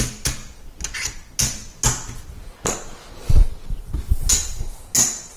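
Casino chips clicking against each other and on the felt as they are picked up and restacked from place bets: a dozen or so sharp, irregular clicks, some with a short bright ring.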